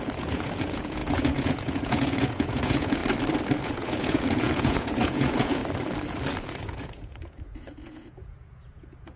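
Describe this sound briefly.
A small motorised vehicle rolling along a gravel road: a steady motor hum under the crunch and crackle of wheels on gravel.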